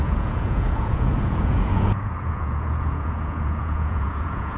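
Outdoor street ambience with a steady rumble of traffic noise. About two seconds in it cuts abruptly to a duller, muffled low hum.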